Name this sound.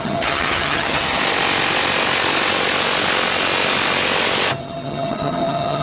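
machine gun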